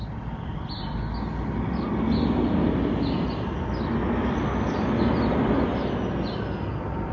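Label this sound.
birds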